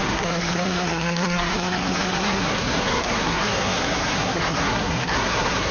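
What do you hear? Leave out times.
Banger racing car's engine running hard, heard from inside the car.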